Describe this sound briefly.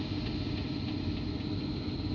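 PKP EP07 electric locomotive hauling passenger coaches as it starts away.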